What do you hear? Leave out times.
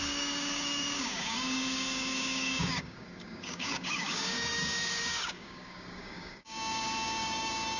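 Cordless drill running under load while drilling holes through steel bumper plate. Its motor whine holds steady but shifts pitch several times.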